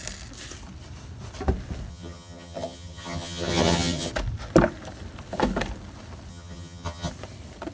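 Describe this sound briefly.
Sponge being rinsed in a sudsy stainless-steel sink.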